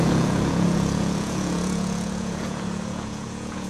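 A vehicle engine's steady low hum, slowly fading away.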